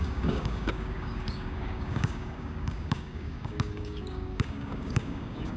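A basketball bouncing on an outdoor hard court as the player dribbles: a row of sharp thuds, roughly one every second or less, starting about half a second in, over a steady low rumble.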